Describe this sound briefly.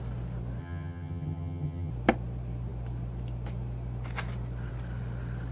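A steady low hum.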